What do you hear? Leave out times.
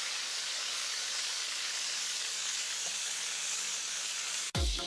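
Battered soft-shell crabs deep-frying in hot oil: a steady, dense sizzle and crackle of bubbling oil.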